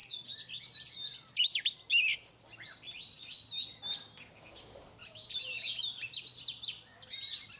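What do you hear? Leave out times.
White-rumped shama singing: a long run of rapid, varied high phrases mixed with clicking notes, broken by a few brief pauses.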